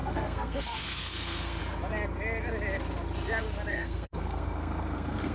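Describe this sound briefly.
A concrete mixer truck's diesel engine running steadily.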